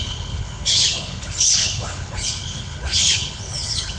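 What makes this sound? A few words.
monkey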